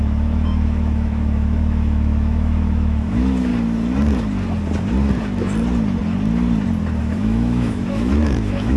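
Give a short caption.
Can-Am Maverick X3's turbocharged three-cylinder engine worked on and off the throttle over rocky ground, its pitch rising and falling again and again.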